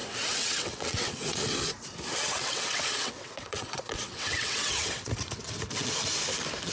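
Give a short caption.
Cardboard model box being handled and opened by hand: irregular rubbing and scraping of cardboard, with a few light knocks.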